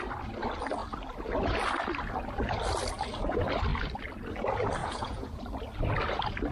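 Double-bladed paddle strokes from an inflatable kayak, the blades dipping and splashing into the lake about once a second on alternating sides. A low wind rumble sits on the microphone underneath.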